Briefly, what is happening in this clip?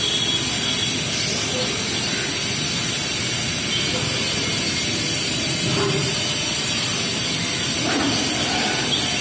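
Steady background hiss of outdoor ambience.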